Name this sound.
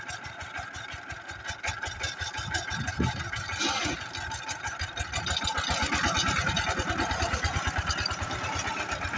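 diesel engine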